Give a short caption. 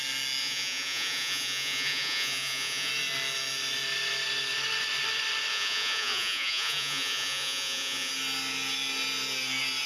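Cordless angle grinder running steadily while it trims a fiberglass edge.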